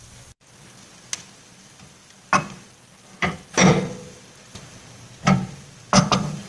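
A plastic serving spoon scooping cooked rice from a stainless steel pot into a ceramic bowl: a series of about seven short knocks and scrapes against the pot and bowl, the loudest about four seconds in.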